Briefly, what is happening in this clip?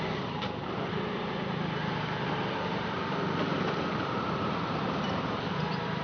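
Small engine running steadily, heard from on board as the vehicle moves, a constant drone with a few brief knocks.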